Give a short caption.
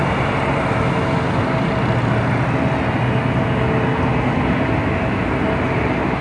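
China Southern jet airliner passing low overhead on landing approach.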